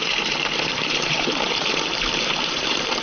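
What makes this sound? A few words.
running water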